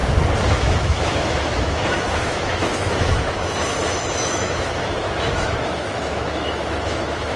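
Freight train's wagons rolling along the rails in a steady rumble, with a thin, high wheel squeal about halfway through.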